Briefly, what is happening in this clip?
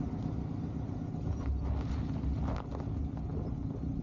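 Volkswagen Passat's engine running as the car drives along a street, picked up by a camera mounted low on the outside of the car, with road and wind noise.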